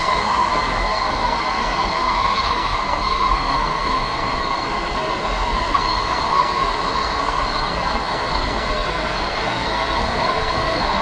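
Running noise heard from inside a WMATA 7000 Series Metro subway car in motion: a steady rumble with a constant whine held at one pitch.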